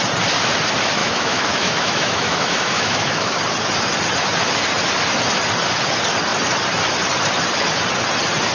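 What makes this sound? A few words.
rain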